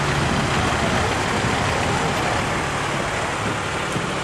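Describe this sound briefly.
Market fair background noise: a steady din with a low hum underneath.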